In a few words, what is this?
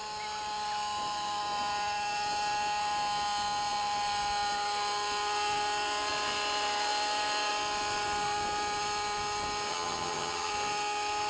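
model aircraft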